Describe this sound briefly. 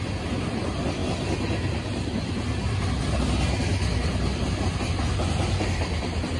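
Open-top coal hopper cars of a CSX freight train rolling past: a steady rumble of steel wheels on rail, with clickety-clack from the wheels crossing rail joints.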